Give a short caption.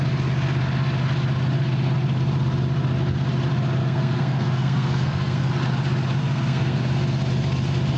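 Union Pacific diesel-electric freight locomotives, led by an EMD SD70ACe, running past with a steady, heavy engine drone.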